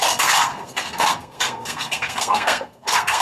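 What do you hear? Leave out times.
Irregular clattering, crinkling and rubbing of recyclable scrap being handled and sorted.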